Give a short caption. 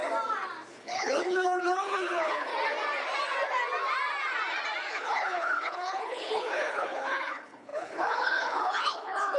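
A group of children calling out and chattering loudly together, many high voices overlapping at once.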